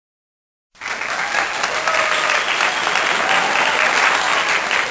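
Crowd applause, a dense patter of many clapping hands, starting about a second in and cutting off suddenly near the end.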